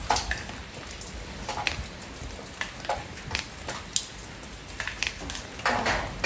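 Rain falling on a porch: separate drops strike at irregular moments over a steady hiss of rain. A brief low tone sounds near the end.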